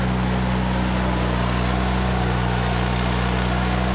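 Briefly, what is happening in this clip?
Miller Bobcat 250 engine-driven welder-generator running at a steady, unchanging drone while it powers a welding arc.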